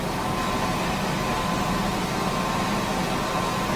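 Steady hissing background noise with a faint hum that cuts in suddenly at the start: the cassette recording resuming before the dance organ begins its next tune.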